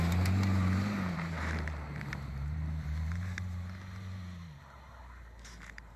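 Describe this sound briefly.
UAZ Patriot SUV driving through snow, its engine revving up and down several times.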